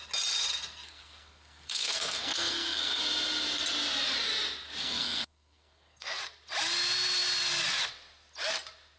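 Cordless drill running in several bursts as it drills through thin steel strip: a short burst, a long steady run of about three and a half seconds, then a shorter steady run after a sudden silence, with a few brief blips between.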